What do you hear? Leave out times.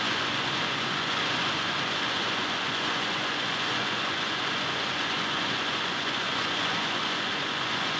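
Steady, even hiss with no ball bounces, shoe squeaks or voices standing out.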